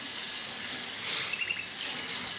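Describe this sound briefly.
A steady rushing noise, with a few sharp clicks and knocks scattered through.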